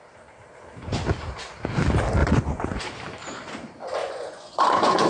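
A bowling ball hitting the pins at the end of the lane, a loud crash and clatter of scattering pins starting about half a second in and lasting about two seconds, leaving a few pins standing. Another loud burst of noise comes near the end.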